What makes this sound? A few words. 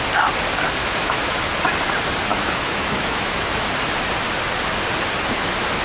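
hiss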